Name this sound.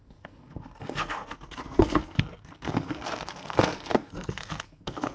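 card pack wrapper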